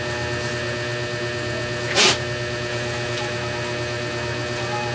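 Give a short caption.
Steady low mains hum, broken by five short sharp clicks.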